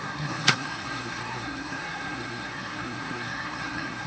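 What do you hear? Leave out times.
Komatsu hydraulic excavator running steadily while digging, with a low hum that comes and goes several times as the hydraulics work.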